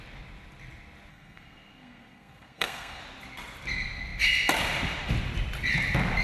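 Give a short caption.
Badminton play on a sports-hall court.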